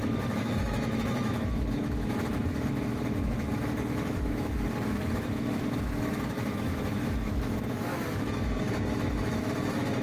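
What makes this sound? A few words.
motorcycle engine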